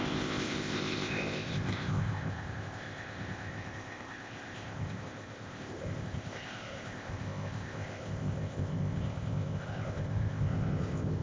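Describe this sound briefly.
Street traffic.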